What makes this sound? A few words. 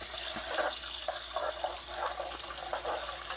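water tap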